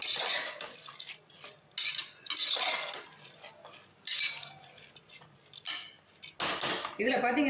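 A metal spoon scraping and stirring chopped vegetables and dal in a metal pressure cooker pot, in about six separate strokes roughly a second apart.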